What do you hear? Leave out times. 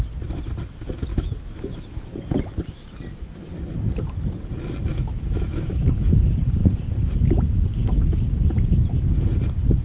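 Wind rumbling on the microphone, with choppy water lapping against a small boat's hull.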